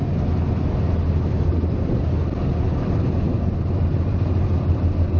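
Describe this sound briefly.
The twin Allison V-1710 V-12 engines of a P-38J Lightning running at taxi power, a loud, steady low engine note from the two propeller engines.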